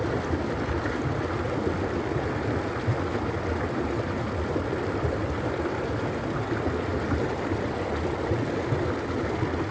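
Steady rush of a small stream's water running.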